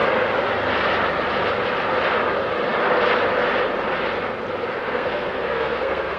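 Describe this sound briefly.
Two Airbus H145M twin-turbine helicopters flying in low on approach.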